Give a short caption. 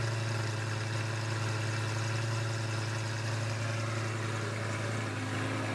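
Lamborghini Gallardo V10 just after start-up.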